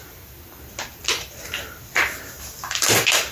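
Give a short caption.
Hands handling medical supplies.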